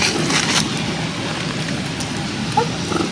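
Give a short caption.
Long-tailed macaques making a few faint, short calls.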